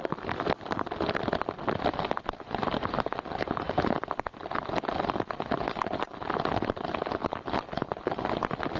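Rain falling, with a dense, uneven patter of sharp drop hits.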